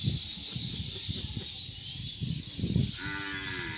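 A cow moos once near the end, a single call of about a second that bends slightly down in pitch. Irregular low rumbling noise runs before it, and a steady high hiss runs underneath.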